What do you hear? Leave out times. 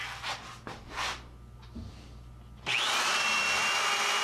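Corded electric drill running a freshly sharpened twist-drill pilot bit into a wooden test block.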